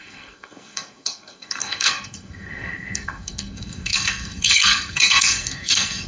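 Two sections of a bed-canopy frame pole being screwed together by hand: a run of small clicks and scrapes from the threaded joint and the poles being handled, busiest and loudest in the second half.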